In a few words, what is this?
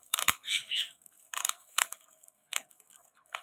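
bubble wrap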